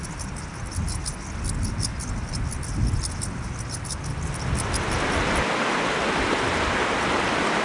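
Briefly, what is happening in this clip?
Fast mountain river rushing over rocks.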